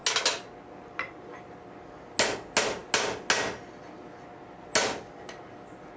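Hammer blows driving a steel punch through hot, thinned steel over an anvil's pritchel hole, each strike sharp with a brief metallic ring. There are two quick blows near the start, a run of four about a third of a second apart midway, and one more near the end.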